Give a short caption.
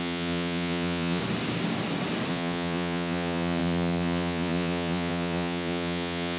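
Steady loud rushing noise with a low hum from running equipment.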